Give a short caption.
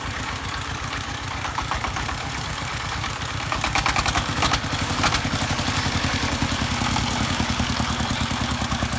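Single-cylinder diesel engine of a công nông two-axle farm tractor running while it hauls a load of logs: a steady, fast, even chugging of firing strokes.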